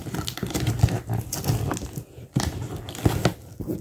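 Cardboard box being opened by hand: packing tape tearing and cardboard rustling and scraping, with two sharper rips about two and a half and three and a half seconds in. The sound cuts off suddenly near the end.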